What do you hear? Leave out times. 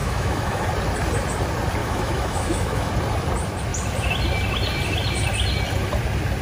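Steady outdoor ambience of a shallow woodland stream flowing, over a low rumble.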